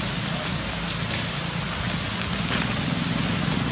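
Dry fallen leaves crackling and rustling under footsteps, a steady crackly noise with a few sharper snaps.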